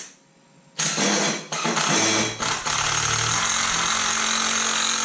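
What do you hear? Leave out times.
Handheld power drill working aluminium square tube in trigger bursts.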